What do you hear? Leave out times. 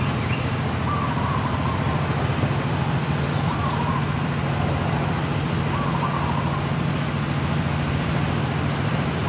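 Forest birds calling.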